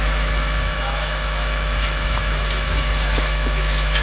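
Steady low electrical mains hum, with a few faint ticks.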